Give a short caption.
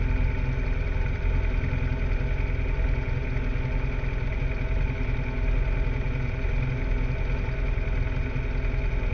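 BMW F800GS parallel-twin engine running as the bike rolls slowly on a dirt road.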